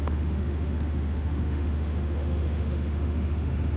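Steady low background rumble, even in level, with no speech over it.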